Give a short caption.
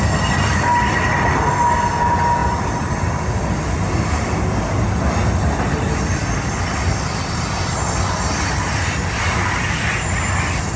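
Freight train cars (autoracks and lumber-loaded centerbeam flatcars) rolling past close by: a steady rumble of steel wheels on the rails.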